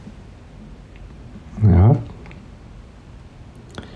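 Mostly quiet room tone, broken about halfway by a brief vocal sound from a person's voice, and near the end by faint clicks as the stiff pleated blind sample is handled.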